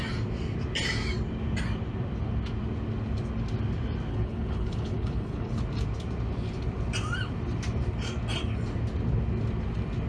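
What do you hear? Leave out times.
Cabin noise inside a JR East E257-500 series limited express running at speed: a steady low rumble of wheels on rail with scattered clicks, and brief higher scraping sounds now and then.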